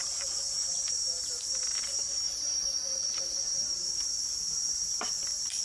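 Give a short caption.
Insects chirring steadily in a high, unbroken drone.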